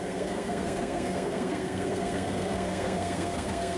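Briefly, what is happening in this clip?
CPTM Series 2000 electric multiple unit's traction equipment running: a steady electric whine made of several tones, whose pitch drifts slightly up and down, over train running noise.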